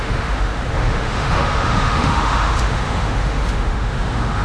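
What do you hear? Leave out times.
Steady city road traffic, with cars passing.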